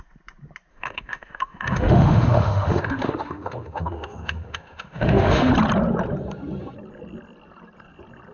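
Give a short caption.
A scuba diver's exhaled breath bubbling out of the regulator underwater.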